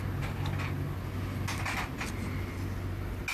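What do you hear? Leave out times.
Scattered light clicks, ticks and scrapes from a thin cord cat toy dragged along a wooden floor against a glass pane.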